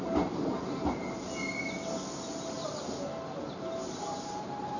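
Seibu 101 series electric train slowing to a stop at a platform: thin steady whining and squealing from the wheels and brakes, two sharp clacks over rail joints about half a second and half a second in, and spells of high hissing.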